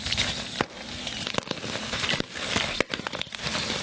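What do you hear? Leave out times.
Blocks of dyed gym chalk being crushed and crumbled by hand into a bowl of water.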